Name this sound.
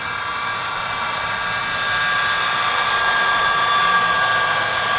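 model train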